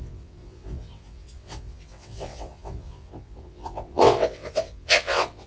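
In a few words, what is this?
plastic wrap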